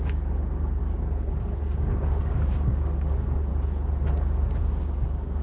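A wooden fishing boat's engine running steadily: a constant low drone, with a few faint knocks over it.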